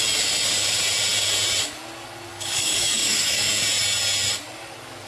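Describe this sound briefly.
Angle grinder running and pressed again and again against the edge of a metal pulley that spins on its bearing in a vise.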